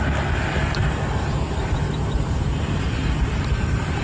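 Outdoor ambience: a steady low rumble, with a faint click about a second in.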